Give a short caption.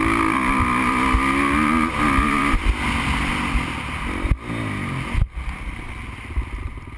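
Motocross bike engine heard from a camera on the bike, revving hard with its pitch climbing and falling as the throttle is worked.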